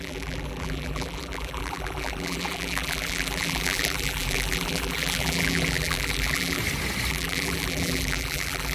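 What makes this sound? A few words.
running water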